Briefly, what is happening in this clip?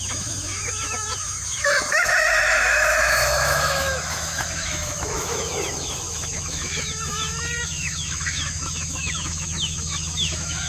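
Free-range flock of chickens clucking.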